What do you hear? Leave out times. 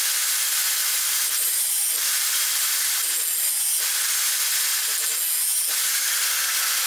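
Power grinder's disc grinding the edge of a small steel knife head, a steady hissing grind with a steady hum.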